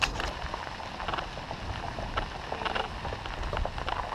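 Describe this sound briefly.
Mountain bike riding on a dirt track.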